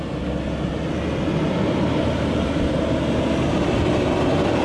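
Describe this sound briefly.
Ford Endeavour 3.2 five-cylinder diesel SUV climbing a sandy off-road track under power, its engine note growing steadily louder as it approaches.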